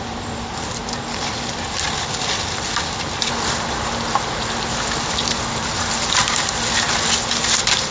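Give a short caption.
Dry twigs and brushwood crackling and snapping as thin dead branches are pushed and woven into the side of a log lean-to shelter. The snaps are scattered.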